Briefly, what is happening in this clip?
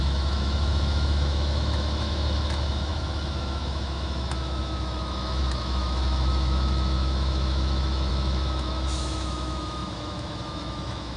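A Volvo Olympian double-decker bus's Volvo D10A-245 six-cylinder diesel engine running at idle.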